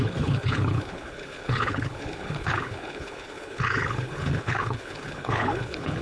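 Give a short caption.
Male lion growling low and continuously over a carcass, with short breaks.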